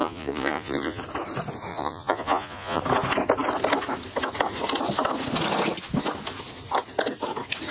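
Screwdrivers being pushed one after another into a plastic screwdriver holder: a dense run of small clicks, knocks and scrapes as steel shafts and handles meet the plastic.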